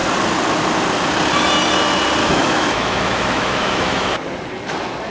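Steady road traffic and vehicle engines along an airport terminal's drop-off road, a loud even rush. About four seconds in, it falls away to a quieter, even background hum.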